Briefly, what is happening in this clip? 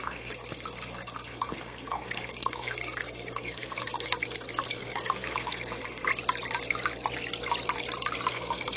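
Water steadily trickling and splashing in a goldfish tub pond, a continuous run of many small drips and bubbling at the surface.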